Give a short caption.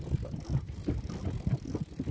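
Wind buffeting the microphone in a low, uneven rumble, with a few light knocks and clicks.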